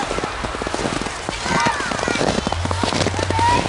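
Footsteps scrunching in snow: a fast, irregular run of crunches as someone walks through it.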